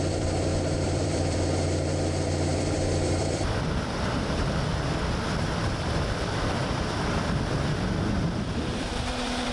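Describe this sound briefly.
Farm machinery running steadily.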